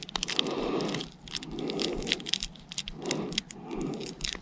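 Small plastic tackle packet crinkling and rustling in the fingers as a little bag of beads is worked out of it, with irregular small clicks.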